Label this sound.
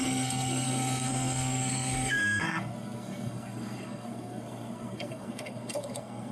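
CNC mill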